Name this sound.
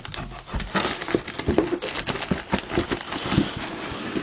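plastic bag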